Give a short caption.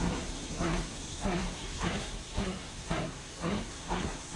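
BR Standard Class 2 2-6-0 steam locomotive 78022 working a train, its exhaust chuffing in a rapid even rhythm over a steady steam hiss.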